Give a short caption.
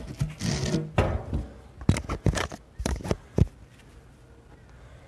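Camera being grabbed and repositioned by gloved hands.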